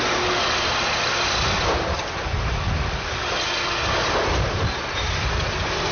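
Liebherr R964 demolition excavator working under load, its engine and hydraulics making a loud, steady noise. Masonry crumbles and rubble rumbles down from the bucket, heaviest in the middle stretch.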